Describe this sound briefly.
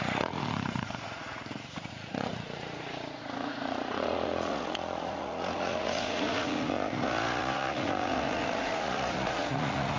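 Suzuki 400 quad's single-cylinder engine running as it is ridden, its pitch rising and falling again and again with the throttle.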